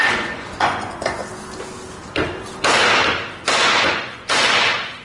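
About eight hammer blows on a socket used as a driver, each a sharp metallic strike with a brief ring, irregularly spaced. They are knocking an old seal out the back of a tractor transmission housing, and the seal is starting to come out.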